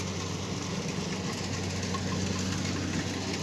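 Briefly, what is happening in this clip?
Kubota DC-70 series rice combine harvester running while it cuts and threshes the crop.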